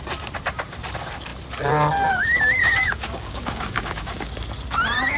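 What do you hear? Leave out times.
Domestic geese calling while they feed: a series of short, arched calls.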